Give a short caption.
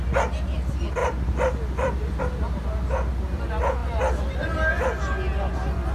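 Gulls calling over and over in short, yelping cries, above a steady low hum.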